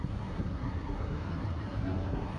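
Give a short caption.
Steady city road traffic with wind buffeting the microphone, a dense low rumble.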